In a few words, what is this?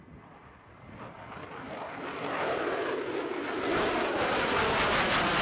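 jet engine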